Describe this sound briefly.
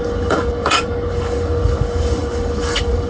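Knife and fork clinking and scraping on a plate while cutting food: a handful of sharp clinks.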